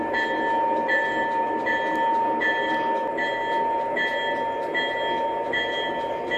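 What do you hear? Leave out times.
Lionel O-scale Union Pacific ES44AC model locomotive's onboard sound system sounding three short horn blasts.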